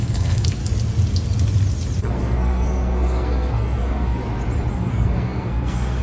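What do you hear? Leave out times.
Fish cutlets shallow-frying in hot oil in a cast-iron skillet: a steady sizzle of fine crackling pops.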